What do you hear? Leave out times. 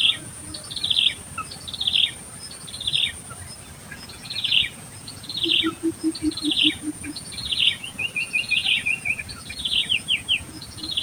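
A small bird calling faintly.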